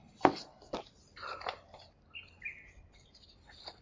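Paper rustling and a few sharp taps as printed sheets are handled, with a couple of short, faint bird chirps around the middle.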